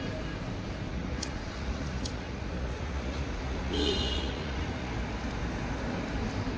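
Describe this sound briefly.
Low, steady background hum with a few faint ticks.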